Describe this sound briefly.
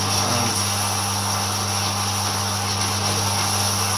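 Horizontal metal-cutting band saw running steadily as its blade cuts through a steel plate under coolant, its motor giving a constant low hum with a steady hiss above it.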